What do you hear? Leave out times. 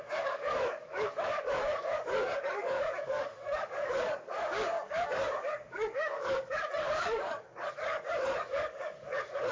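A pack of street dogs barking and yelping at one another, many at once and almost without pause, in a territorial standoff between two groups.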